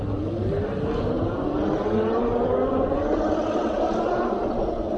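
A motor whines steadily upward in pitch as it speeds up, over low road and wind rumble.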